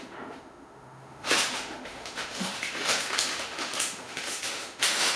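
Plastic bag of shredded mozzarella crinkling and rustling as it is handled, starting about one and a half seconds in in a quick run of crackles, loudest just before the end.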